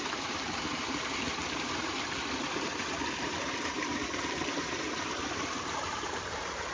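Stream water rushing, a steady even wash with no breaks.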